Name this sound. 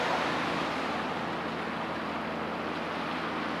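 ambient noise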